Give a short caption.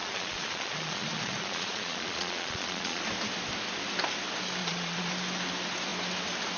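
Rain falling steadily, with scattered drops ticking close by.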